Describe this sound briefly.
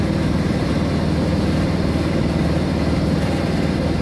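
Steady, loud machinery drone of equipment running in a water-treatment filter room: an unchanging low hum made of several even tones.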